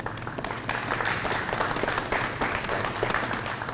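Audience applauding, the clapping building up about a second in and thinning out near the end.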